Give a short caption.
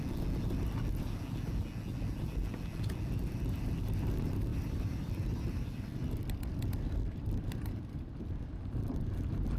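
Wind buffeting the microphone of a camera riding along on a moving mountain bike: a loud, steady low rumble.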